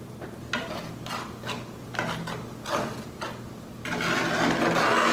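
A flat spatula scraping and stirring milk gravy in a cast-iron skillet: a run of soft strokes, then a longer, louder scrape about three and a half seconds in.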